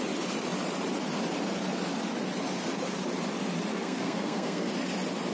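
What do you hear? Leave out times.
Steady rushing outdoor noise with no distinct events or voices.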